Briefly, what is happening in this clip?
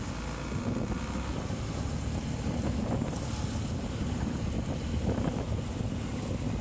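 Motorcycle riding through city traffic: its engine running steadily under a low rumble of road and wind noise. Short horn toots cut through a few times.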